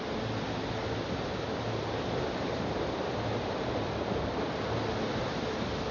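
Steady rush of ocean surf breaking on a beach, an even wash of noise without distinct events.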